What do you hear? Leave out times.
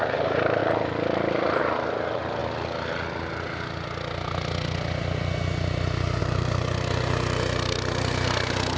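A BK 117 twin-turbine helicopter running, heard in several cut-together takes. First comes a steady turbine whine with the rotor turning.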